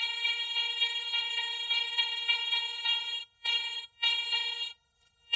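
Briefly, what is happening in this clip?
Garrett ACE 400i metal detector sounding its target tone for a silver 5 Mark coin passed over the coil.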